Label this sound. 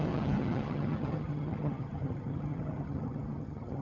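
thunder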